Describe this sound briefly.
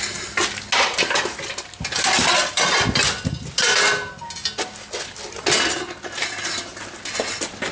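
Rough stones being picked off a pile and dropped into a steel wheelbarrow: irregular clattering of rock on rock and clanks of rock on the metal tray, coming in clusters with short pauses between.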